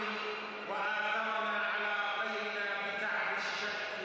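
A man's voice amplified through a podium microphone, declaiming in Arabic in drawn-out, chant-like phrases, one note held steadily for about two seconds.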